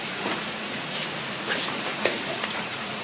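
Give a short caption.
Charcoal scratching and rubbing across large drawing paper in quick, sweeping strokes, with a couple of sharper ticks where the stick strikes the sheet.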